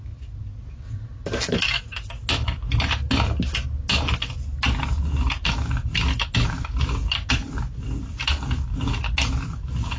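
Hand brayer rolled back and forth across a journal page, spreading acrylic paint, making an irregular run of clicks and rasps that starts about a second in.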